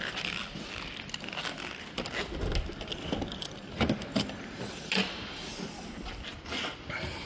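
A 1995 Ford Fiesta's engine idling quietly just after a clean start, with a few sharp clicks and light rattles over it about four and five seconds in.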